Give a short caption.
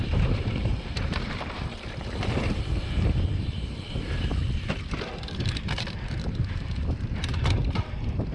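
Mountain bike ridden fast along dirt singletrack: wind buffeting the camera microphone over the rumble of the tyres on the dirt, with scattered clicks and rattles from the bike throughout.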